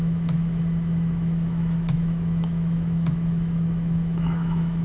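A steady low hum with a few sharp computer-mouse clicks over it, spaced irregularly.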